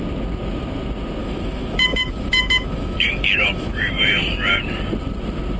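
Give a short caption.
Steady road and engine noise heard inside a car cruising at highway speed. It is loud and low.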